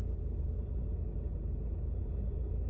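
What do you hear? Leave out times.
Holden Barina XC / Opel Corsa C 1.4 L Z14XE four-cylinder petrol engine idling warm in Park at about 800 rpm, heard from inside the cabin as a steady low rumble. The owner questions whether this is a rough idle.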